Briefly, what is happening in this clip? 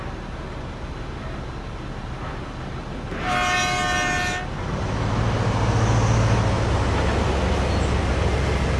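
Heavy mining machinery running: the steady drone of an electric rope shovel loading haul trucks.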